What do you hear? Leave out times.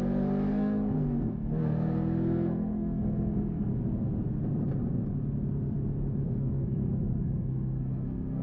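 Supercharged 6.2-litre V8 of a 2022 Camaro ZL1 heard from inside the cabin through a new H-pipe catback exhaust.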